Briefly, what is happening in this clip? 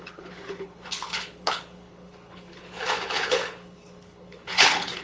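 Small pieces of fishing tackle clicking and rattling in a plastic jar as they are put in and handled: a run of light clicks.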